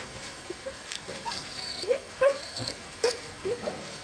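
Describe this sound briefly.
Dog whining and whimpering in a string of short, high-pitched whines, some rising and falling.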